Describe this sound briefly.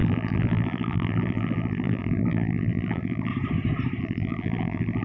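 An engine running steadily with a rapid, even pulse, easing slightly in level.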